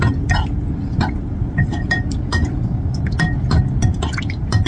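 A spoon stirring soy milk in a ceramic bowl, knocking against the bowl in about a dozen light, irregular clinks, some of them ringing briefly.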